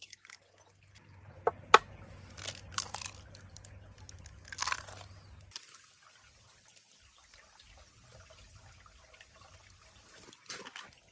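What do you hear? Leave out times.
Eggs cracked by hand over a plate of flour.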